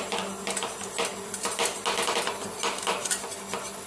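Two metal spatula scrapers chopping pomegranate seeds on a stainless-steel ice-roll cold plate: rapid, irregular metallic clacks as the blades strike the plate, over a steady low hum.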